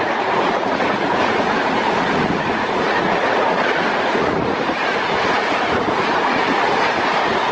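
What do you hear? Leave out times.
WAP-7 electric locomotive's horn.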